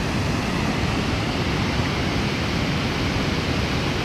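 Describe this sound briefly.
Gullfoss waterfall, a large two-tiered falls on the Hvítá river, rushing steadily into its gorge: an unbroken wash of water noise, heavy in the low end.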